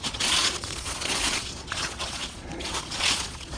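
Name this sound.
footsteps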